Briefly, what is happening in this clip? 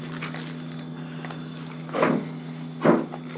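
A steady low hum.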